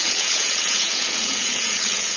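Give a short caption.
Laser cutting machine working a copper plate: a steady high hiss from the beam on the metal, with faint steady machine hum beneath.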